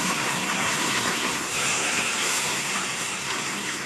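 Water poured in a steady stream into a steel pot of browned mutton and masala, splashing into the gravy, fading slightly toward the end. This is the water added to the fried masala so the mutton can stew until tender.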